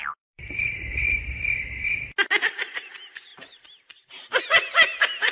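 A steady, high pulsing tone for about two seconds, then people laughing in rapid repeated bursts, louder near the end.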